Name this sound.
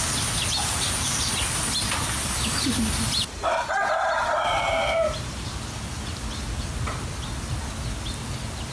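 rooster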